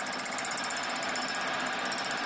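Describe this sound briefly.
Milling machine spinning a 25 cm flycutter with a single ceramic insert at about 1040 rpm, taking a shallow face cut across mild steel: a loud, steady, rattling cutting noise over the spindle and gear drive.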